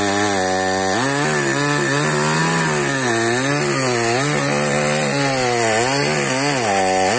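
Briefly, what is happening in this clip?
Petrol chainsaw running at high speed while cutting into a tree trunk.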